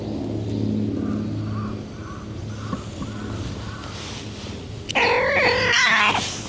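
Stray cat meowing: one loud, drawn-out meow with a wavering pitch, about a second long, starting about four and a half seconds in.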